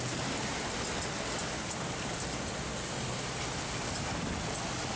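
Steady rush of wind and water: wind buffeting the microphone over waves breaking and spraying along a sailboat's hull as it moves through rough sea.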